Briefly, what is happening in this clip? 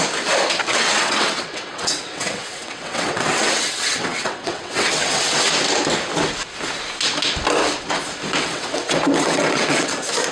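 Solar panel being unboxed: cardboard shipping box scraping and rustling as it is opened and the panel is slid out, with irregular knocks and clatters.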